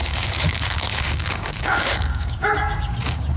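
Crinkling and rustling of a clear plastic sleeve of parchment paper being handled. A dog barks briefly about two and a half seconds in.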